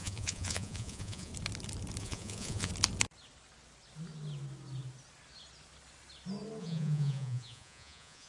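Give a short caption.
Male lion roaring.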